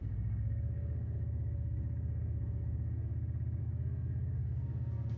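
Subaru Impreza WRX STI's turbocharged flat-four boxer engine idling with a loud, steady, rhythmic low rumble. It stops abruptly near the end.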